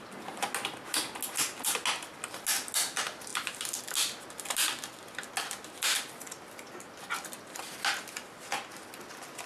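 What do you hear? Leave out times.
Small clicks and knocks of metal parts and an LCD panel being handled.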